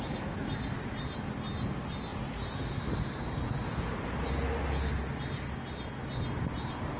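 Road traffic: a steady low rumble from cars passing, swelling about two-thirds of the way in as a car goes by. Over it comes a high, rhythmic chirping, about two chirps a second.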